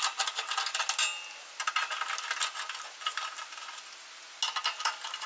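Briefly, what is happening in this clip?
A screwdriver backing screws out of a welder's sheet-metal case.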